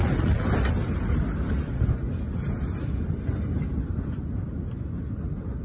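Low, heavy rumbling roar of a large nitrate-warehouse explosion just after its shockwave has struck, with strong buffeting on the phone's microphone, slowly dying down.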